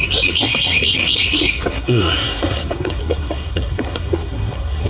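A bird's quick run of about seven rising chirps in the first two seconds, over scattered light clicks and taps of hand tools on the engine's air intake hose fittings, with a dull knock a little after two seconds.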